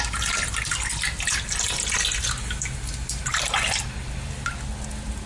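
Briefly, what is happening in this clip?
Liquid ceramic glaze poured from a jar over an upturned pot, running off and splashing into a bucket of glaze.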